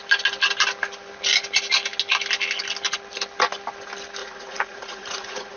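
Scissors cutting corrugated cardboard: a quick run of short snips, then a rougher, longer cut, and one sharper click about halfway through, with lighter scrapes and clicks of cardboard after it.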